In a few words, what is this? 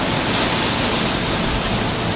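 background noise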